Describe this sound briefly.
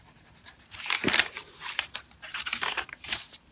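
Paper pages of a handmade junk journal being turned and handled, rustling and crinkling in several bursts with quieter pauses between them.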